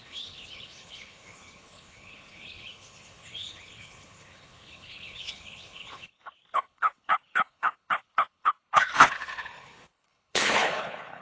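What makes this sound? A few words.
turkey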